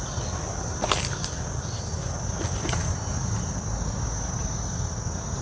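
Insects chirring outdoors as a steady high-pitched drone over a low rumble, with a few faint clicks about a second and two and a half seconds in.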